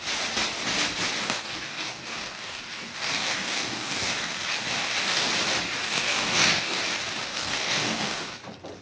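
Crumpled brown kraft packing paper rustling and crackling loudly as it is pulled out of a cardboard box and pushed aside, dying away near the end.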